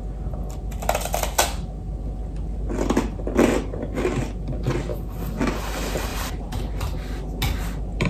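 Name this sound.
tableware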